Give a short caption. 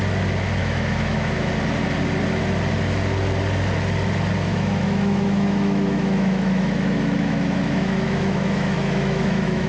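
Zero-turn mower's Kohler engine running steadily while mowing grass, its note shifting slightly a few times as it turns and takes load.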